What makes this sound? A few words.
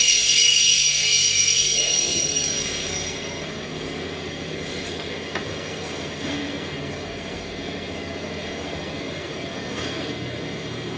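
welding machine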